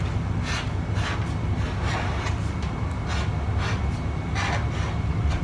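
Felt-tip marker writing letters on a sheet of paper: a series of short, faint scratchy strokes, one for each pen stroke, over a low room hum.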